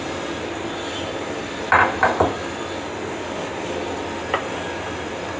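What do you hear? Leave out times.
A metal cooking pot of boiling dal being handled as rice is added and stirred in with a ladle.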